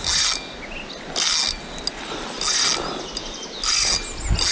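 A large 8000-size fishing reel ratcheting in short bursts, about once a second, five times, while a hooked wels catfish pulls hard on the line.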